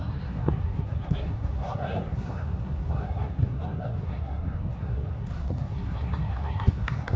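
Live sound of a five-a-side football game on artificial turf: players' scattered distant shouts and calls, with a few sharp knocks of the ball being kicked, over a steady low rumble.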